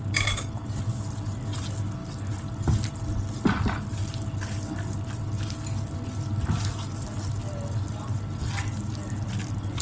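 A hand squeezing and kneading raw minced meat in a ceramic bowl: soft wet squishing, with a brief ringing clink against the bowl about half a second in and a lighter knock near the middle.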